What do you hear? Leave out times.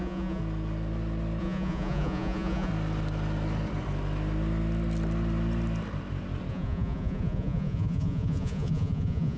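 Yamaha Bravo snowmobile's two-stroke engine running under way.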